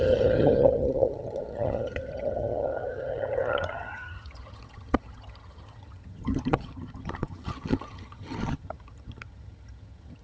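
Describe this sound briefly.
A steady mechanical hum heard underwater, with low rumbling and water noise under it, during hull cleaning.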